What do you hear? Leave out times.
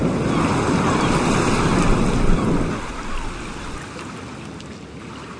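Sea waves washing on the shore with wind.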